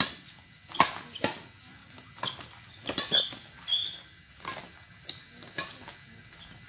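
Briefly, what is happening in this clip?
Badminton rackets striking a shuttlecock in a fast doubles rally.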